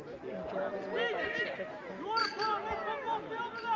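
Several high voices, children's and adults', talking and calling out over one another across the field, with no one voice clear.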